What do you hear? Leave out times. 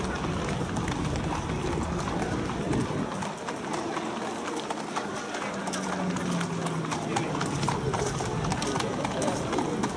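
Thoroughbred racehorses being led at a walk along a paved path, their shod hooves clip-clopping, with people talking indistinctly in the background.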